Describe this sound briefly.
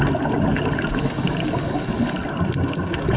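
Underwater noise on a diving camera's microphone.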